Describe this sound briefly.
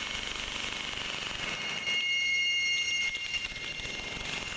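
Corded electric demolition hammer chiseling concrete, a steady rapid hammering.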